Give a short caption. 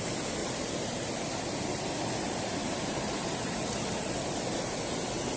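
Steady rush of a stream's flowing water, even and unbroken.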